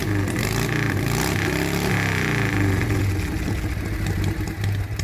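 1977 Harley-Davidson Shovelhead V-twin engine revved once, rising from about half a second in and dropping back to a steady idle after about three seconds.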